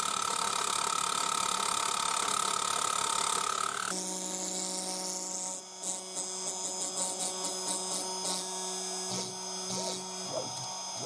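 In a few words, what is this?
jigsaw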